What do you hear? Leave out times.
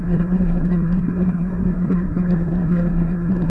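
Riding noise from a camera mounted on an e-bike: a steady low hum and rough rumble of the moving bike and air over the microphone.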